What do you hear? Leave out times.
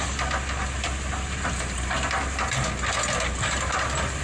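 Caterpillar 320 hydraulic excavator's diesel engine running steadily under digging load, with irregular clanks, knocks and scraping from the bucket working in the dirt several times.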